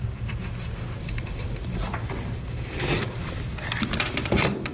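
Handling noise from unboxing gear over a low steady hum: scattered faint clicks, a brief rustle of packaging about three seconds in, and a sharp click about four and a half seconds in.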